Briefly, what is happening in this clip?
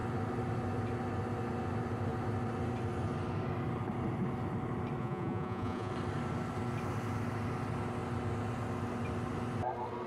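Concord gas furnace running steadily.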